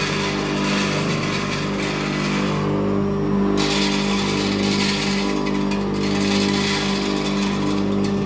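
Electric masala grinding machine (atta chakki pulveriser) running at steady speed: a constant motor hum with a hissing grinding noise on top that drops away briefly a few times as grain is fed into the hopper.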